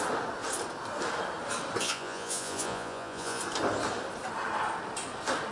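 Engine assembly-line factory noise: a steady machinery rush, with scattered sharp clicks and clinks of metal parts and tooling every second or so.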